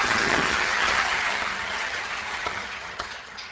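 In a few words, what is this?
applause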